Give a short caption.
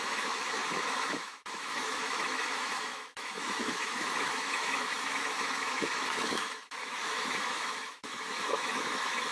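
A steady hiss with a faint hum, broken by about six brief dropouts.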